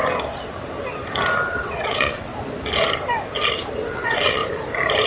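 Rutting fallow buck croaking: a faint, steady series of short throaty calls, about one every two-thirds of a second. This is the buck's rut call for dominance.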